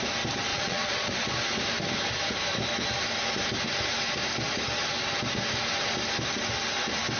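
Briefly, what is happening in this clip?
Wilesco D24 toy steam engine running.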